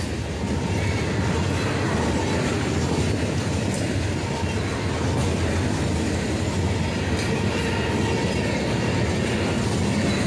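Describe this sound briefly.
A Florida East Coast freight train's hopper cars passing close by at speed: a steady, loud rumble and clatter of steel wheels on the rail.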